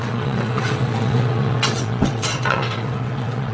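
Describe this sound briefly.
Metal kitchen utensils, a knife and a spatula, clinking and tapping a few times over a steady low machine hum.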